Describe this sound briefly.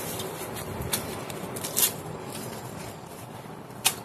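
Green husks being torn and peeled back from a fresh ear of corn by hand: scattered crackling rips.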